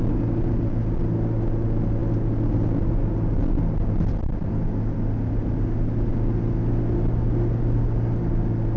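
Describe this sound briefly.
Car engine and tyre noise heard from inside the cabin while driving, a steady drone.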